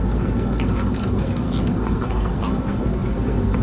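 Close-up chewing with the mouth closed, with faint, scattered crunchy clicks over a low, steady hum.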